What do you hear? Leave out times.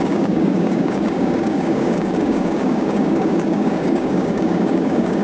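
Boeing 767 in its landing rollout, heard from the passenger cabin.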